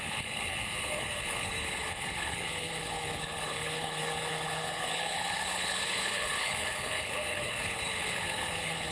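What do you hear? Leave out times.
Honda CB600F Hornet's inline-four engine running under way, its pitch falling and rising several times as the rider eases off and opens the throttle through bends. Steady wind and road rush run underneath.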